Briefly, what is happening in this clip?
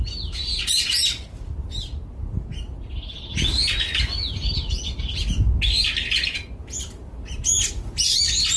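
Several small songbirds chirping and calling.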